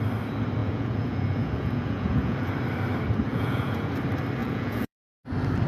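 A steady low rumble with a hiss, cutting off suddenly near the end.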